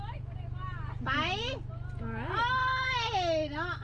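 A person's high-pitched, drawn-out wordless vocal sounds, the longest held for about a second and a half near the end. Under them runs the steady low hum of a car's engine heard inside the cabin.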